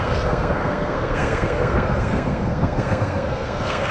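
Steady rushing noise of a fast downhill longboard run: wind buffeting the rider's microphone mixed with the roll of the urethane wheels on asphalt, with no slide or impact standing out.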